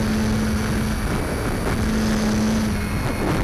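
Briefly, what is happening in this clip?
Multiplex FunCub RC plane's electric motor and propeller running in flight, heard from a camera mounted on the plane. A steady hum shifts pitch a few times as the throttle changes.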